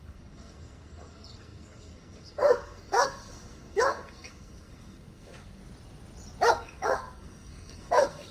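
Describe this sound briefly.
Cimarrón Uruguayo dog barking: about eight short, sharp barks, singly and in pairs, spread through the clip.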